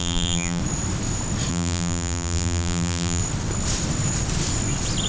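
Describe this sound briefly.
Insects trilling in a steady, high-pitched drone, with a few short chirps here and there.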